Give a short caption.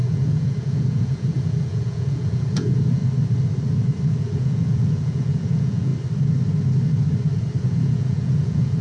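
Airliner cabin noise: a steady low engine drone and rush heard from inside the passenger cabin after take-off.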